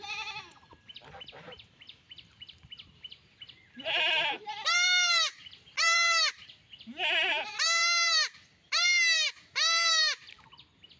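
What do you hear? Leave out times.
A young goat kid bleating in distress while it is held down and castrated: short high-pitched bleats, each rising and falling in pitch, in quick runs of two to five.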